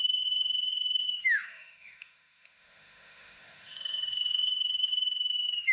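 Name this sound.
songbird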